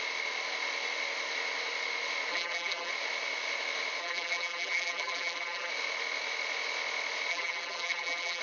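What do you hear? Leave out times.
Small electric air compressor running steadily with a high whine, pressurising the air system for pneumatic landing-gear retracts.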